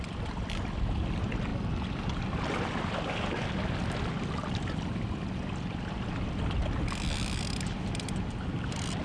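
Suzuki outboard motor running steadily at trolling speed, with water washing past the boat and wind on the microphone. A short louder rush of noise comes about seven seconds in.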